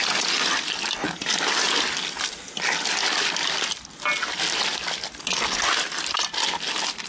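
A wooden spoon stirring a large stainless-steel pot of whole crayfish in tomato sauce. The shells shift with an irregular crunching and rustling, broken by sharp little knocks.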